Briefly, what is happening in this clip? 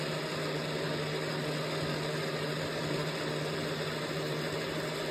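Cuisinart SmartPower Duet blender's motor running steadily as the blades churn a liquid blend.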